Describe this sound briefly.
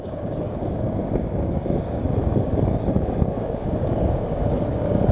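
Kawasaki Versys motorcycle accelerating, its engine and wind noise growing steadily louder as it picks up speed.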